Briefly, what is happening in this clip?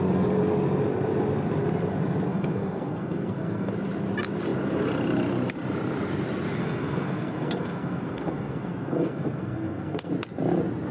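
Motor vehicle engines running in street traffic, a steady hum that swells and fades as vehicles pass, with scattered short clicks.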